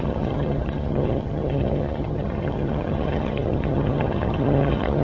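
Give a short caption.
Mountain bike ridden fast along a dirt singletrack: wind buffeting the camera microphone over the rumble of tyres on the trail.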